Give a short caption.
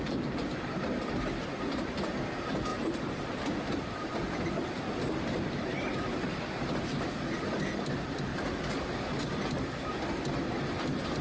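A narrow-gauge railway carriage running along the track, heard from an open carriage window: a steady rumble of wheels on rail with faint, irregular clicks over the rail joints.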